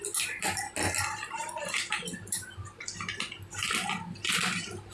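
Polythene sheet crinkling and rustling under a wooden rolling pin as it rolls cashew dough flat. The rolling comes with irregular light clicks and knocks against the worktop.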